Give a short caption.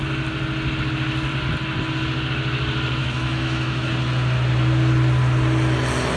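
Challenger self-propelled windrower running steadily as it mows.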